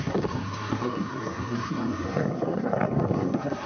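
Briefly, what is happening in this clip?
Motorcycle engine running as the bike is ridden, a steady engine sound.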